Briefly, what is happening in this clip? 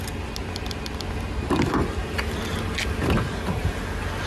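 Scattered clicks and thumps from handling a Toyota Camry's doors and rear door handle with a key fob in hand.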